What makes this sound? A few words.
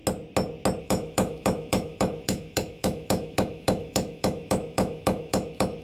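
hammer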